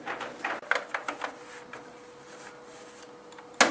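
A quick run of sharp clicks and knocks, then after a pause one loud sharp knock near the end, over a faint steady hum.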